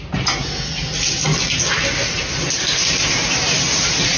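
Shower running, water spraying steadily into a tub, with a couple of short knocks, the loudest about one and a half seconds in. The water sound cuts off suddenly at the end.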